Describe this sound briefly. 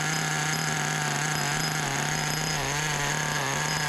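The two-stroke glow-fuel nitro engine of an HPI WR8 radio-controlled rally car, running at a steady high pitch.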